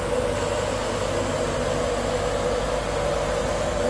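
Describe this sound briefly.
LNER Class 91 electric locomotive standing with its on-board equipment running: a steady, loud hum made of several held tones.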